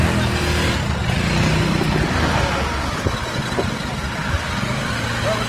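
Suzuki Jimny's engine running low as the small 4x4 drives slowly past, loudest in the first second, with quad bike engines idling around it.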